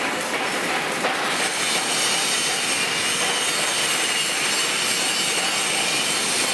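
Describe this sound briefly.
Loud, steady, harsh machinery noise: a dense rasping hiss with no clear rhythm or tone.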